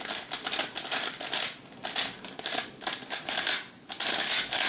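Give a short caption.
MoYu RS3 M 2020 plastic 3x3 speedcube being turned very fast: dense rattling clicks of the layers.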